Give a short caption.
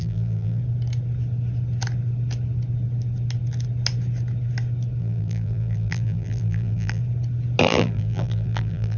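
Small metal parts of a cassette deck being handled while the capstan motor and its mounting plate are taken out of the chassis: scattered light clicks and scrapes with a few sharper metallic knocks, over a steady low hum.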